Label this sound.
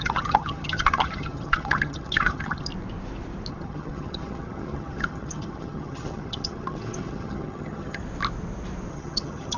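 water fountain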